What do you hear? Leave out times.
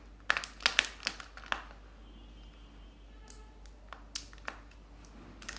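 Kinder Joy egg's plastic-foil wrapper and sealed lid crinkling and tearing as hands peel them off, in irregular clusters of sharp crackles with pauses between.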